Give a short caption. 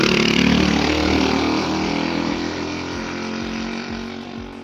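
A motor vehicle driving past.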